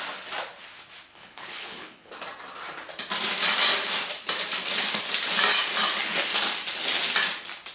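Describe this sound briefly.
Plastic packaging and a fabric shelf cover rustling and crinkling as shoe-shelf parts are unpacked by hand, with a few light knocks of parts.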